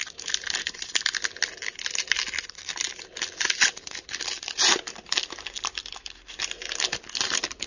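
Trading card pack wrapper being torn open and crinkled by hand: a dense run of crackling with one louder crackle about four and a half seconds in. It stops about seven and a half seconds in.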